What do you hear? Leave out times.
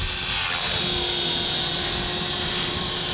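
Electric Walkera V450D03 450-size RC helicopter in flight, its motor and rotor blades giving a steady high whine and buzz whose tone sweeps as it moves about. Wind buffets the microphone with a low, uneven rumble.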